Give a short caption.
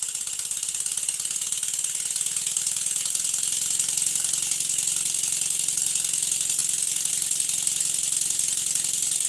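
Stuart S50 model mill engine running on compressed air.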